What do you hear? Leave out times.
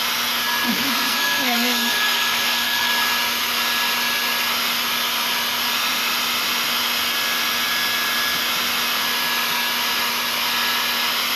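Hand-held electric hair dryer blowing steadily, with a constant motor hum under the rush of air, as a bathed Persian cat's fur is dried.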